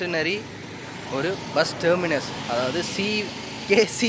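A man talking in short phrases over steady outdoor background noise.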